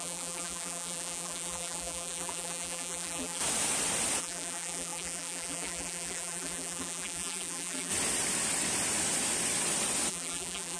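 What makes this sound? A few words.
floodwater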